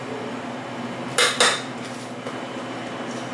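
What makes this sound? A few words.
spoon and bowl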